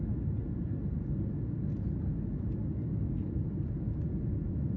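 Steady, loud cabin noise of an Airbus A220 in flight: the low, even drone of its Pratt & Whitney PW1500G geared turbofans and the rush of air past the fuselage, heard from a window seat over the wing.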